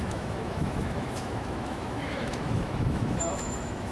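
Outdoor background of indistinct voices over a steady low rumble of city traffic; a thin, steady high-pitched whine starts near the end.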